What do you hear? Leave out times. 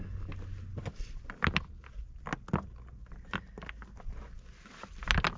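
Rough fieldstones clacking and knocking against one another as they are picked up and set in place by hand, in irregular single knocks.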